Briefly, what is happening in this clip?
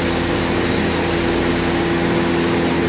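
Steady machine hum: a low, even drone with several held tones that does not change.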